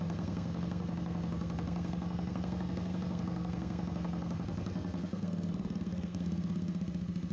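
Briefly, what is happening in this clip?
Honda Sonic 125 single-cylinder four-stroke engine idling steadily through its short aftermarket muffler, being warmed up after the bike has stood unused for a long time.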